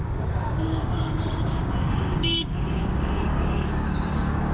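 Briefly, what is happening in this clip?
City traffic as a TVS Ntorq 125 scooter pulls away from a stop and picks up speed, its single-cylinder engine humming under the road noise.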